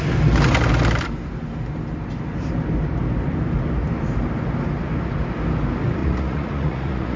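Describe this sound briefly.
Maruti 800's small three-cylinder petrol engine and road noise heard from inside the cabin while cruising, steady throughout.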